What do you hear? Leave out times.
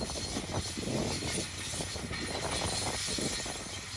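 Dump trucks idling with their beds tipped up while loads of dirt and rock slide out, an irregular rumbling clatter of soil and stones pouring onto the ground over the low engine hum.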